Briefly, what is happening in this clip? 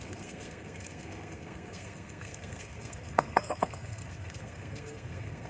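Beaten egg and onion poured into hot oil in a frying pan.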